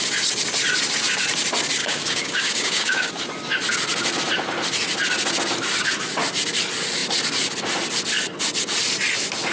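A hand float scraping back and forth along a freshly plastered cement mortar moulding, smoothing the render in repeated rough rubbing strokes.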